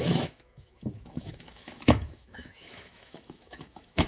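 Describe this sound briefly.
A cardboard shipping box being opened with scissors.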